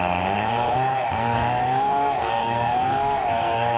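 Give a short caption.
Stihl 070 two-stroke chainsaw at full throttle cutting through a log.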